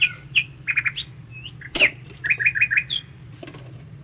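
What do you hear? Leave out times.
Bird chirping in short phrases of quick high chirps ending in a rapid trill.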